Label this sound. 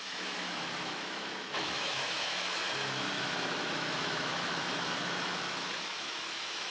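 reciprocating saw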